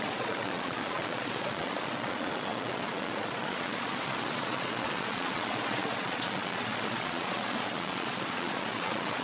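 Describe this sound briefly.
A rocky stream spilling over a small waterfall cascade and around boulders, a steady, even rush of water.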